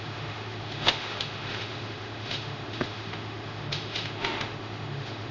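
A pet fox cub scrambling on a tiled floor as it plays with a person's hands: scattered light clicks and short scuffles, the sharpest about half a second in and a small cluster near the end, over a steady low hum.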